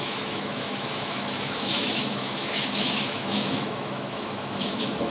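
Trigger spray bottle of degreaser spraying in several short hissing bursts.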